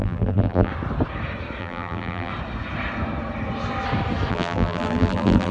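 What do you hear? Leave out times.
Crop-spraying aeroplane flying low overhead.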